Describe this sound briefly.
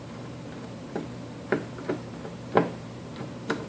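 Hand screwdriver turning a small screw in a mini PC's motherboard, giving a series of short, sharp clicks at irregular spacing.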